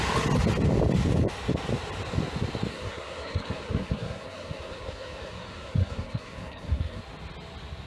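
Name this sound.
train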